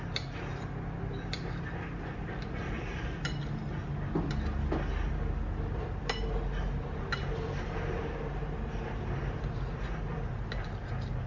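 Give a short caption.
Kitchen knife clicking and scraping against a ceramic plate while slicing raw squid.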